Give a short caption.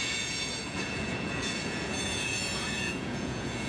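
A mixed freight train of boxcars, covered hoppers and tank cars rolling past: a steady rumble of steel wheels on the rails.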